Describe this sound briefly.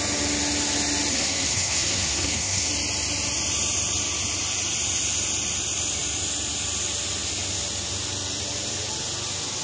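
Linko fan snow gun running: a wide rush of blown air and water spray over a steady motor-and-fan hum.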